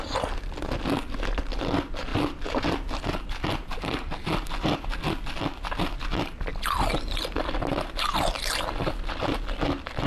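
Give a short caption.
Close-miked crunching and chewing of ice, with many quick crisp bites.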